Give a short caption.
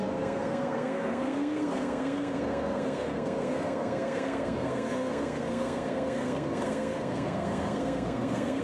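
Lifted Chevy pickup mud truck's engine running under load and revving as it churns through mud and water on oversized tyres, with water and mud splashing.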